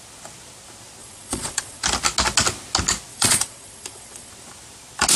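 Keystrokes on a computer keyboard: a run of quick key clicks starting about a second in and lasting about two seconds, then one louder, sharper key press near the end.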